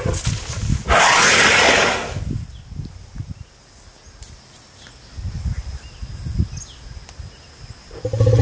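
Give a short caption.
Asian elephant calling.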